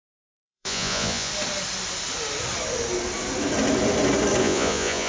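Silence, then about a second and a half in a steady loud hiss of escaping steam from a steam locomotive cuts in suddenly and keeps going.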